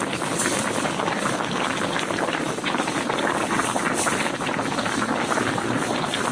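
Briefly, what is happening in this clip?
A wide pot of kimchi-jjim (pork and kimchi stew) at a hard rolling boil over a gas burner: a steady, dense bubbling with fine crackles.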